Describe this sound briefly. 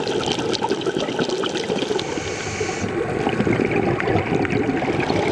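Scuba breathing heard underwater.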